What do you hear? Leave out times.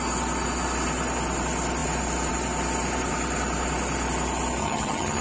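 Fishing boat's engine running steadily underway, a constant unbroken drone.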